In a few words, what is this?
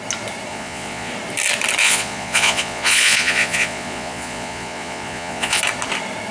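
knife on toast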